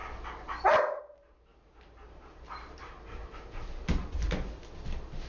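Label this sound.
dog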